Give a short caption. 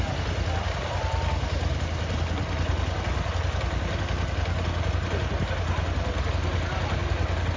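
A vehicle engine running steadily with a constant low hum and a wash of noise over it.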